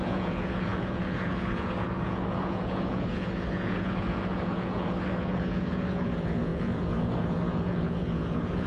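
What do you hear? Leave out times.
Paramotor trike's engine and propeller running steadily in cruising flight: an even drone with a steady hum.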